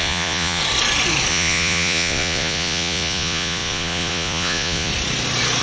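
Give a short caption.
Street traffic.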